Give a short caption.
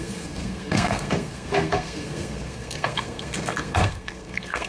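Kitchenware clatter: scattered short knocks and scrapes over a steady low hum.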